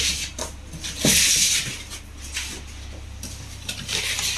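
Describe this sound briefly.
Rustling and rubbing of foam packing sheets and plastic-wrapped parts being handled in a cardboard box, in several short bursts with a few light knocks.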